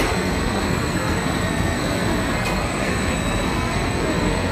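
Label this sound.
roller coaster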